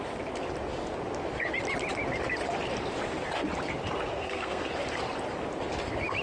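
Lakeshore ambience: a steady wash of wind and water noise, with a bird's warbling call about a second in and again near the end, and a few sharp clicks.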